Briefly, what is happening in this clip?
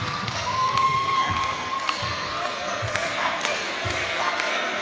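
A basketball being dribbled on a hardwood court, with short shouts and calls from players and spectators echoing in a large hall.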